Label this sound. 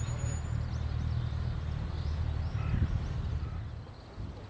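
birds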